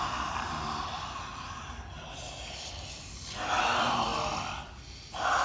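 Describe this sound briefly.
Men voicing monster roars as breathy, throaty hisses.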